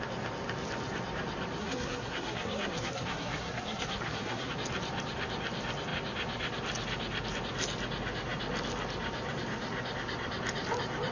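A dog panting in a steady, rapid rhythm close to the microphone.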